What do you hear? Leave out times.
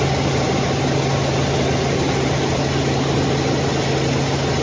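Steady drone of a light helicopter in cruise flight, heard inside the cabin: a loud, deep, even hum of engine and rotors with a hiss of rushing air over it.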